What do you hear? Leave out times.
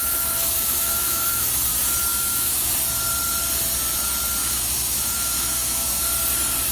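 Hydratight portable flange facing machine running, its motor driving the cutting tool around the flange face to cut the serrated finish. The sound is a steady hum and hiss.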